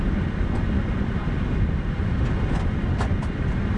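Steady loud low rumble inside an Airbus A321 cockpit on the runway: engine and airframe noise. A few faint clicks sound between two and three and a half seconds in, one ringing briefly.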